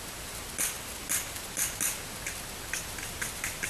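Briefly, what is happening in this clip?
Airsoft gunfire.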